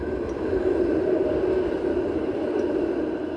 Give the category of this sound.
Soundscapes > Urban